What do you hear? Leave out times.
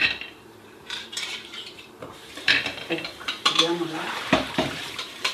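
Clams being washed at a kitchen sink: shells clinking and rattling against each other and against a plate and pot, in irregular bursts of clatter.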